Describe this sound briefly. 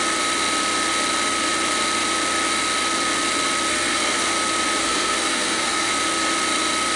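Small DC motor of a toy borewell drilling rig running steadily with a constant whine while its drill bit bores into wet mud.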